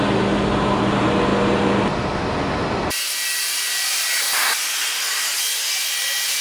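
Background noise from raw camcorder footage: a steady hum for about three seconds, then an abrupt cut to a thin high hiss with a brief whoosh near five seconds in, and another abrupt cut just before the end.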